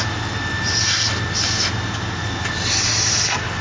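Breath blown through a small plastic survival whistle that fails to sound: about four short, airy hisses with no clear whistle note. The whistle does not work.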